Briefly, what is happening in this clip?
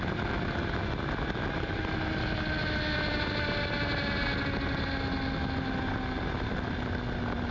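Honda CBR650R inline-four with its stock exhaust holding a steady high-revving note at motorway speed, under heavy wind rush.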